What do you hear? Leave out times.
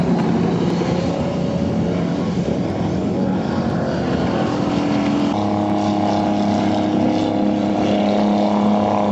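Jet boat engine running hard at high revs.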